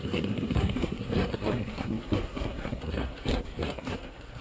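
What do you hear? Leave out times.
Dirt bike ridden slowly over a rocky trail, heard through a helmet-mounted camera.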